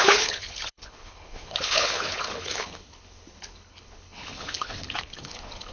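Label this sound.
water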